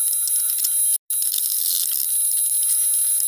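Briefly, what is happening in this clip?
Scattered clicks and rattles of bar clamps and spring clamps being fitted and tightened onto a glued plywood instrument body, over a steady hiss.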